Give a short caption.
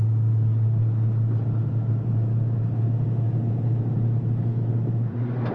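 Small motorboat's engine running steadily under way.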